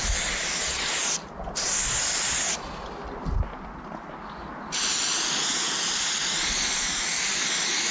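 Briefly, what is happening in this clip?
Aerosol spray-paint can hissing as chrome (silver) paint is sprayed: several short bursts.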